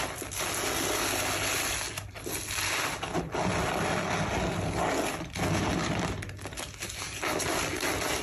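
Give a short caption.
Hands squeezing and kneading soaked, mushy Palmolive soap bars in a tub of sudsy water, making wet squishing and crackling in uneven strokes with a few brief pauses.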